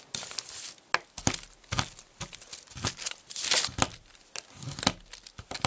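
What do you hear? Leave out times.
Plastic zip bag crinkling as crushed Oreo crumbs are shaken out into a paper-lined cake pan and pressed down. Later, a knife chops a white chocolate bar on a wooden cutting board in a quick run of sharp cuts.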